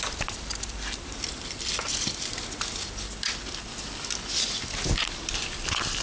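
Ferrets scrabbling about on a windowsill and pushing into a potted flower arrangement: irregular light clicks, taps and rustles, busier in the second half.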